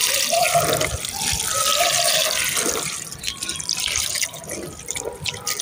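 Water poured from a bowl into an aluminium pot, splashing steadily onto cabbage leaves and herbs, and stopping near the end.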